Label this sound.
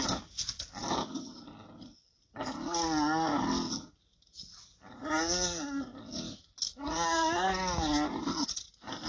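dog and cat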